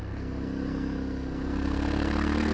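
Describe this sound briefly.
Yamaha Ténéré 700's 689 cc parallel-twin engine through an HP Corse SP-1 titanium slip-on exhaust, heard onboard while riding, with wind noise on the microphone. The engine note climbs under throttle, drops sharply at upshifts and falls away as the rider rolls off for bends, over and over.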